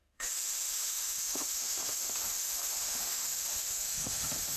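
A loud, steady hiss cuts in about half a second in. A few metallic clinks sound as long steel turf nails are scooped by the handful from a cardboard box.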